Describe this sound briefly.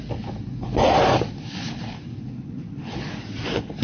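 Doubled embroidery thread pulled through fabric stretched in a hoop: three short rasping pulls.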